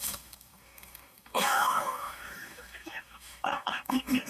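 A sudden loud burst about one and a half seconds in that fades over a second or so, then a person laughing in quick rhythmic bursts, about four a second, near the end.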